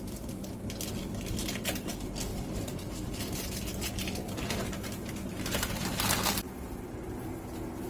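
Plastic seasoning sachet crinkling and rustling as dried vegetable flakes are shaken out of it into a pot of instant noodles, louder for a couple of seconds near the middle, then stopping; a steady low hum runs underneath.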